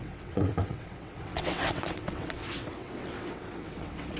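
Scattered light clicks and knocks from the phone being handled and carried, over a low steady hum.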